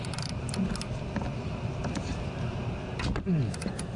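3/8 swivel-head ratchet and oxygen-sensor socket on a car's upstream O2 sensor: scattered metallic clicks and knocks as the ratchet is worked. About three seconds in comes a loud sharp crack as the seized sensor breaks loose from the exhaust manifold.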